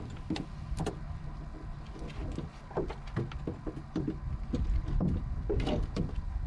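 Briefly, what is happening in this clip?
Scattered knocks and clicks from rod, reel and hands working at the boat's side while a hooked fish is reeled in and landed, over a steady low rumble.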